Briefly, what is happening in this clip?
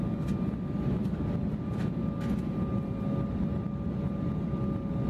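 Steady jet airliner cabin noise heard from a window seat during descent: a low rush of engine and airflow noise with a thin, slightly wavering whine above it.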